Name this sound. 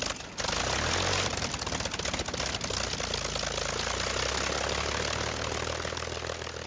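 aircraft engine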